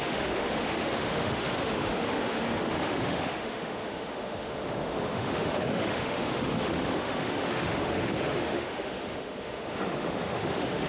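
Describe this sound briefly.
Ocean surf.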